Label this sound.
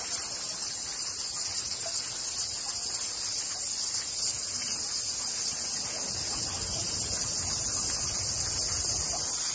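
insects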